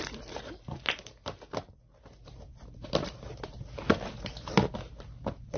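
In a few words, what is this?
slime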